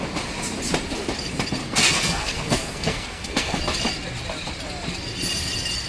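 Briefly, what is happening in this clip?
Passenger train running at speed, heard from beside an open coach window: a steady rumble of the wheels on the rails with irregular clicks and knocks from the wheels and running gear.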